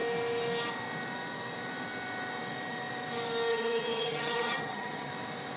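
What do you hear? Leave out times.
CNC router spindle milling a profile groove into an MDF panel: a steady high whine with harsh cutting noise.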